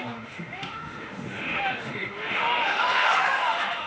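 Several men shouting and cheering together as a goal goes in, with many overlapping voices that grow loudest about three seconds in.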